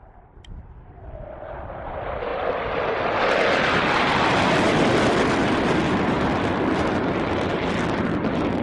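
Military fighter jet flying past at low level: the engine noise swells over a couple of seconds to a loud, crackling peak, then holds loud.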